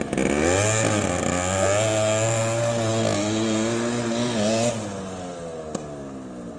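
Mini bike's small engine revving up and down as it is ridden away, the pitch rising and falling with the throttle. About four and a half seconds in it drops off and fades steadily with distance.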